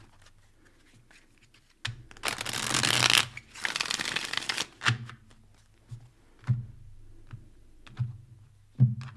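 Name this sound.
playing cards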